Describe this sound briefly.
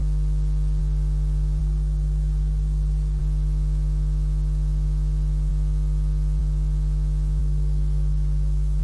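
Steady low electrical hum: one unchanging deep tone with fainter overtones above it, and no other sound.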